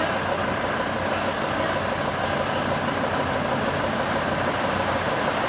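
Truck engine running steadily at low speed while it tows a long trailer, a constant drone with a steady hum and no sudden changes.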